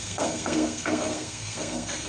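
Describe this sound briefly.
Metal slotted spatula stirring and scraping onion-capsicum masala around a kadhai, with several sharp scrapes and clinks against the pan over the steady sizzle of the frying mixture.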